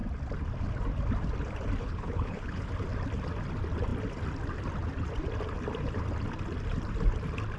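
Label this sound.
water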